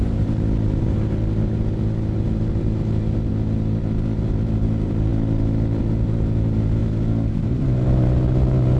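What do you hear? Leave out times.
Sport motorcycle engine running at a steady cruise, with wind buffeting the on-board microphone.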